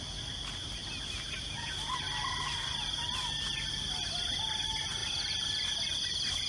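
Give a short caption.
Roosters crowing several times over a steady, high-pitched drone of insects, with a low steady hum underneath.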